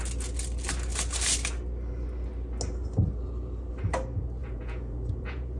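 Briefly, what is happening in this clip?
Kitchen handling noises while making sausage balls.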